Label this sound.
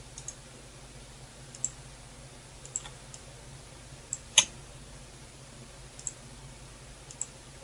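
computer mouse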